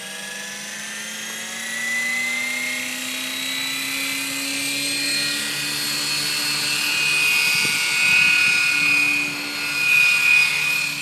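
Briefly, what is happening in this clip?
Gaui X4 V2 electric RC helicopter spooling up.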